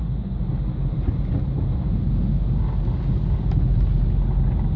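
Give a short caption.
Truck engine and tyres on a wet road, heard from inside the cab.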